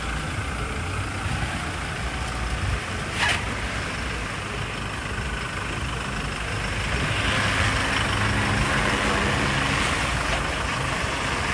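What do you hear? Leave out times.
Toyota Hilux Conquest pickup's diesel engine idling with a steady low hum.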